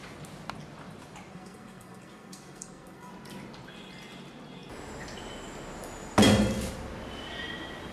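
A man gulping water from a plastic bottle, heard as faint wet swallowing clicks, then a single loud thump about six and a half seconds in that dies away within half a second.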